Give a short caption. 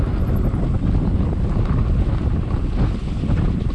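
Heavy wind buffeting the microphone of a mountain bike riding down a bumpy grassy track, with the tyres and bike rumbling and jolting over the rough ground.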